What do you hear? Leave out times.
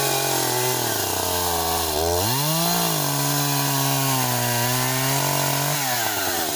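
Echo CS-590 Timberwolf two-stroke chainsaw bucking a downed log at full throttle, its engine note dropping and wavering under load as the chain cuts through the wood.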